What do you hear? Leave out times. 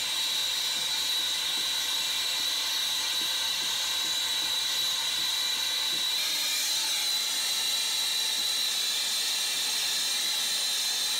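Propane torch burning with a steady loud roar and a high whistling tone, heating a stainless pot of lye and cat-litter solution as it is cooked down into water glass.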